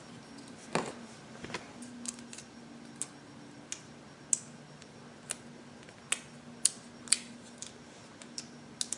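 Fingers handling a small plastic cup of clear slime: scattered sharp clicks and taps of fingernails and plastic, with a louder click right at the start.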